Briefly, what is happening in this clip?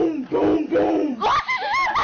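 Several young people shouting and laughing loudly together.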